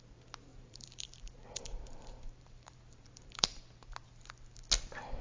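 A leather bag strap being handled and looped in the hands: soft rustling with scattered small ticks and two sharp clicks, about three and a half and five seconds in.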